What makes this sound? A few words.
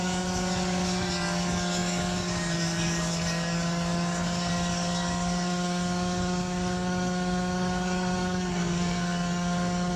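scooter engine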